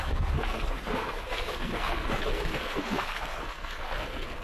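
Shallow water splashing and running in a muddy paddy-field channel as a fishing net is gathered and pulled up through it.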